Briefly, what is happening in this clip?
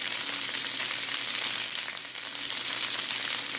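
Slices of Chinese carrot rice cake (white radish cake) sizzling steadily in hot oil in a nonstick frying pan, with a few brief lulls.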